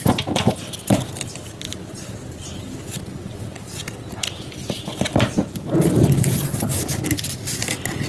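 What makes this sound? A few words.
cardboard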